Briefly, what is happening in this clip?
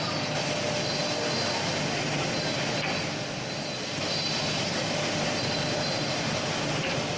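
CNC wood lathe with a motor-driven flap sanding brush running, the brush sanding a spinning wooden spindle: a steady, dense machine noise.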